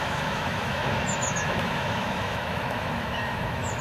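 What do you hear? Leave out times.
Diesel railcar of class ALN 668 running steadily as it crosses a viaduct.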